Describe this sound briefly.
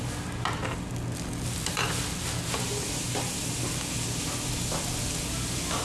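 Beaten egg sizzling in a large rectangular pan while two plastic spatulas scrape under and roll up the omelette's edge, with a few sharp clicks of spatula against pan, over a steady low hum.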